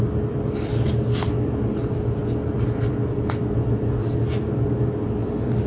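Stiff game cards sliding over one another as a hand flips through a deck, with a few short soft snaps, over a steady low hum of room noise.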